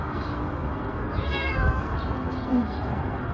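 Orange-and-white cat meowing: two short, high meows, one about halfway through and one at the very end.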